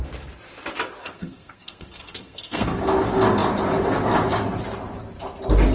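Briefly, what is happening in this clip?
Passenger lift.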